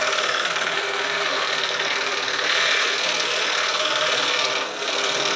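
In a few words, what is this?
scroll saw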